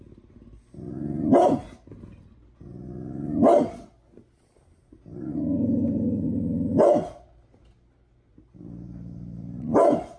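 Brindle pit bull growling low and rising into a single sharp bark, four times over. These are agitated warning growls and barks.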